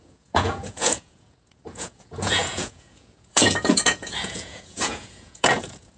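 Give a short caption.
Irregular clatter of objects being handled and struck: sharp knocks, cracks and clinks coming in quick clusters with short silent gaps between.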